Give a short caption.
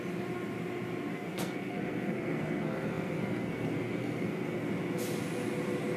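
Automatic tunnel car wash running: water spray and spinning cloth wash strips working over the car, a steady rumbling wash with a few sharp slaps or knocks, heard from inside the car.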